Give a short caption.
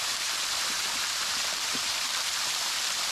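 Water jetting under its own pressure from the top of a pipe on a 340-foot-deep borewell and falling back as spray onto the ground, a steady splashing hiss.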